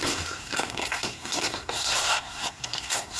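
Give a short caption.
Cardboard-and-plastic blister packaging of a Hot Wheels car being torn and crinkled open by hand.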